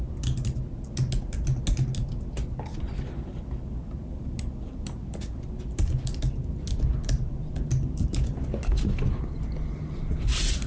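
Typing on a computer keyboard: irregular runs of keystroke clicks, with short pauses between them.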